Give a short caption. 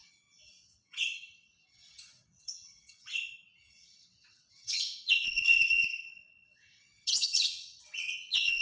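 Black-capped lory screaming.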